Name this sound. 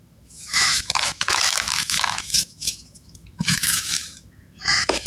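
sandment chunks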